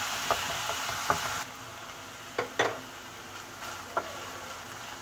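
Minced meat sizzling in a frying pan as a spatula stirs it, with sharp taps and scrapes of the spatula against the pan. The sizzle drops away abruptly about one and a half seconds in, leaving only a few spatula scrapes.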